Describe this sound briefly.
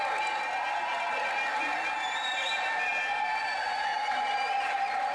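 A large wedding congregation cheering loudly, with many voices shouting and calling out at once over clapping, a steady celebratory din that does not let up.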